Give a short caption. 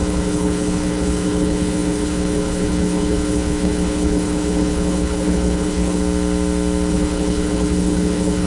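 Steady electrical hum: a low buzz made of several fixed tones over faint hiss.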